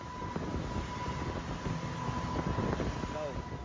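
Speedboat running at speed: a steady rush of engine, wind and water noise.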